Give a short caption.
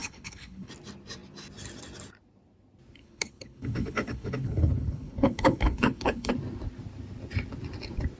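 Pencil and ink pens scratching and rubbing across drawing paper in quick, irregular strokes.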